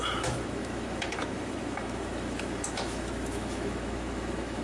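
Scattered sharp metallic clicks and taps of a wrench on the drive chain's idler sprocket bolt as it is tightened, over a steady low hum.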